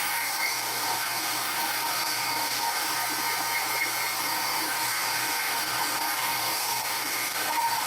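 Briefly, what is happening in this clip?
Handheld craft heat gun blowing steadily, drying wet alcohol ink on paper.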